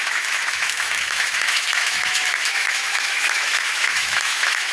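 Audience applauding, with one pair of hands clapping close by, sharp and even at about three claps a second above the steady clatter of the crowd.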